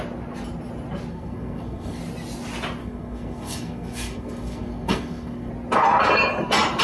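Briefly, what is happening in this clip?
Steel barbell clanking against a power rack as it is handled and set onto the rack's J-hooks.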